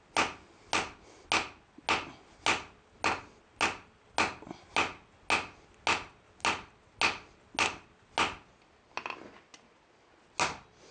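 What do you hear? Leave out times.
Hand hammer forging red-hot axe steel on an anvil.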